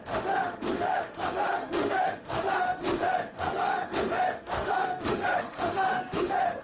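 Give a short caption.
Crowd of men doing sina zani matam.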